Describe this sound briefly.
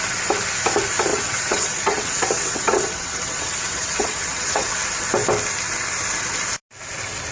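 Sliced pork, onion, garlic and green chili sizzling in a pan, with a spatula scraping and clacking against the pan as the food is stirred.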